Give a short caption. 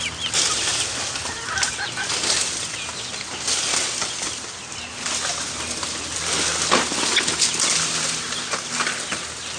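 Chickens clucking in the background.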